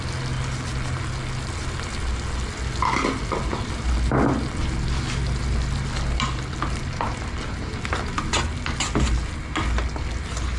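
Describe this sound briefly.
Wooden spoon stirring and scraping thick tomato sauce in a metal pot while the sauce sizzles gently in oil.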